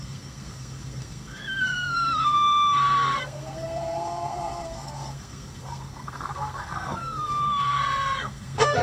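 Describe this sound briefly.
Chickens calling.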